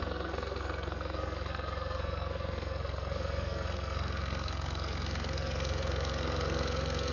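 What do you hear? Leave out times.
Yanmar YDG600VST-5E soundproofed diesel generator running steadily, driven by its single-cylinder Yanmar L100V air-cooled diesel engine.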